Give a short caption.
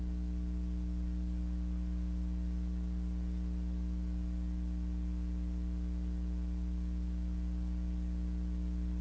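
Steady low electrical mains hum with faint hiss, unchanging throughout.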